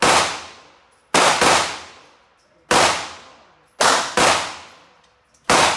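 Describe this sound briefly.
Gunfire from other shooters at an indoor range.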